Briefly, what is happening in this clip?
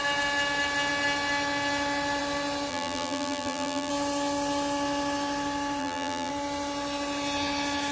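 CNC router spindle running with a steady high whine as a profile bit mills a raised-panel edge into a softwood board, with the rasping hiss of the cut.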